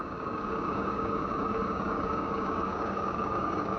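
Lit gas stove burner heating a steel kettle: a steady hiss with a faint hum in it.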